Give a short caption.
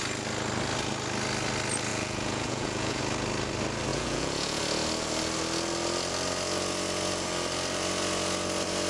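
Small single-cylinder lawn mower engine driving a go-kart, running steadily under wind and road rumble.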